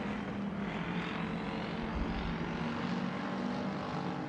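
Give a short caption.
Hobby Stock race car engines running on the dirt track, a faint, steady drone.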